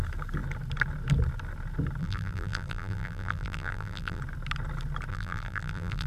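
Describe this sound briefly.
Heavy rain and wind on a camera in an open fishing boat: a steady wind rumble on the microphone with raindrops ticking on the camera housing, and several louder low thumps scattered through.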